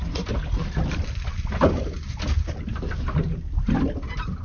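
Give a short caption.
Ambient sound aboard a small fishing boat at sea: a steady low rumble of wind and water against the hull, with scattered knocks and brief muffled voices.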